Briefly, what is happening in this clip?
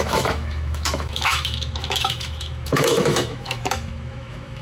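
Hard plastic household items being handled and set down on a kitchen counter.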